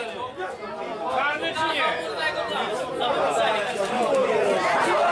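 Many voices talking and calling out over one another: spectators and players chattering at a football pitch, getting louder about one and a half seconds in.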